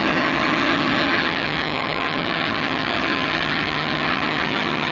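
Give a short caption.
Heavy truck's engine running hard as its wheels spin on snow.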